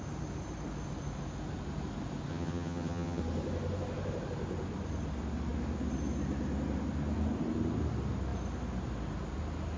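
Street traffic noise, with a car's engine growing louder and passing by from about two and a half seconds in to about seven and a half seconds in.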